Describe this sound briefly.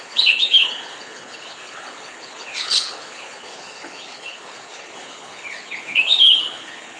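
Red-whiskered bulbul calling.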